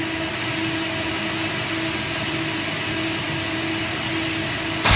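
Vibration test shaker running a Z-axis test on a mounted optical grism: a steady mechanical hum with a constant tone over rushing noise. A single low thump about four and a half seconds in.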